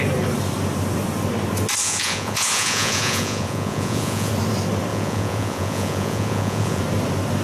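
Carrom break shot: the striker smashes into the packed cluster of wooden carrom men with two sharp cracks under a second apart about one and a half seconds in, then a short clatter as the pieces scatter across the board. A steady low hum sits underneath.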